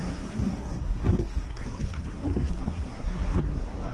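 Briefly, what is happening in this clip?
Surf washing and splashing around a plastic kayak's hull as it is pushed off through the shallows, with strong wind buffeting the microphone. A few sharper splashes stand out over the steady rush of water.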